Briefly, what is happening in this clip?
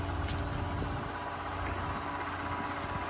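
An engine running steadily out of sight, a low rumble with a thin steady hum over it.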